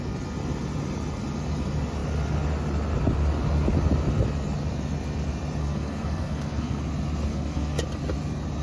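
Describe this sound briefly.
Residential air-conditioning condenser running.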